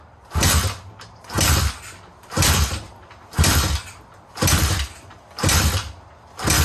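Pit bike's single-cylinder four-stroke engine kicked over with the kickstarter about once a second, eight strokes in a row. A compression gauge is screwed into the spark plug hole, so the engine turns over against compression without firing: a kick-over compression test.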